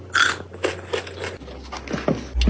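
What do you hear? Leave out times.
Liquid pouring and splashing into glass and plastic jars, broken up by short clicks and knocks as the containers and lids are handled.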